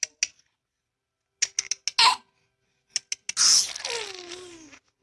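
Baby laughing: a short squeal about two seconds in, then a longer giggle whose pitch falls, with quick sharp clicks in small clusters between them.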